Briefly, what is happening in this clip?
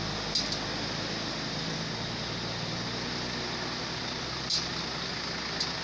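A motor vehicle engine running.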